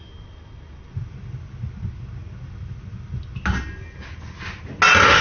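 Stainless steel pot lid: it rings faintly as it settles on the pot at the start. About five seconds in, after a small knock, it is lifted off with a loud metallic clatter.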